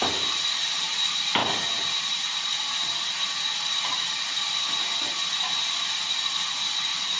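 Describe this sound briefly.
Large vertical band saw running and cutting wooden planks: a steady high-pitched whine over hiss.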